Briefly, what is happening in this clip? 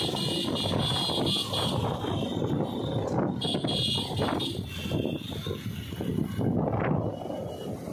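Riding on a motorcycle in a group of motorcycles: engine noise and wind rushing over the microphone, with a steady high-pitched tone that cuts in and out several times.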